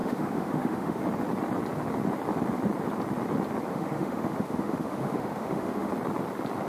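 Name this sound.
rain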